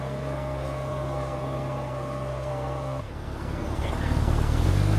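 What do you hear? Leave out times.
A Ferrari's engine idling steadily with small blips. After a cut, a louder sports-car engine is revved, its pitch rising and falling, over people talking.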